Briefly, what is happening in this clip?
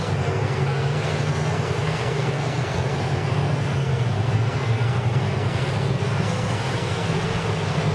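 A field of dirt-track race cars racing on a dirt oval, their engines running together in a steady, loud blend.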